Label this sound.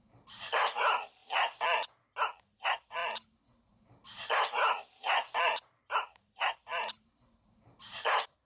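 dog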